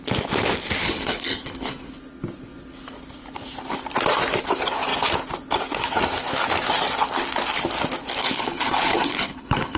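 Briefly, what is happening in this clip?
Foil-wrapped trading-card packs crinkling and tearing as a cardboard hobby box is opened and its packs are handled.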